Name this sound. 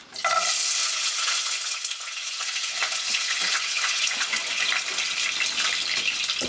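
newspaper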